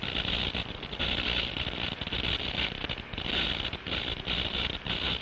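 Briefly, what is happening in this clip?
Mine detector sweeping for metal.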